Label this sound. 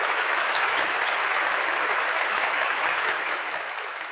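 applause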